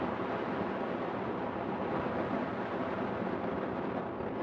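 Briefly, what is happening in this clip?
Steady, loud rush of airflow buffeting the microphone of a camera mounted on a hang glider in flight.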